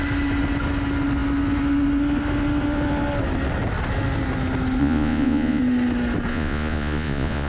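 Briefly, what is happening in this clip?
Superbike's inline-four engine under way on a race track, its note rising and falling as the throttle opens and closes through the corners.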